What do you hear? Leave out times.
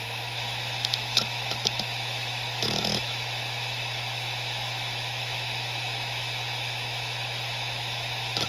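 Maxtor MaXLine Plus II 250GB 7200 RPM hard drive spinning at full speed with a steady hum and hiss.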